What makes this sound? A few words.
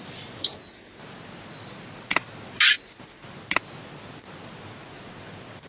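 computer mouse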